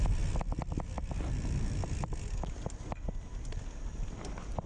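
Wind rushing over the microphone of a moving bicycle rider, with frequent short, irregular clicks and rattles from the bike.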